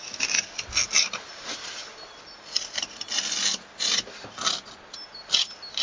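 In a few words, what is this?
hammer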